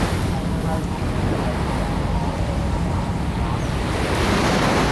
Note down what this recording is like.
In the beach, Sound of the waves, Zoom H2n MS +XY